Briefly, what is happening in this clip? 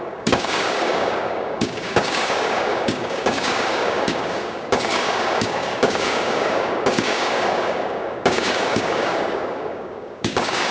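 Consumer multi-shot fireworks cake firing a volley of shots.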